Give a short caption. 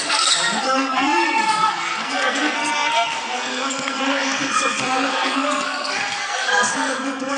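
A basketball being dribbled and bounced on a hard court, with voices talking and calling out over it throughout.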